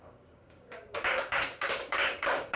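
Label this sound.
applause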